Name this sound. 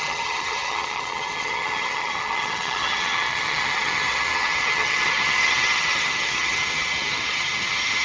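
model helicopter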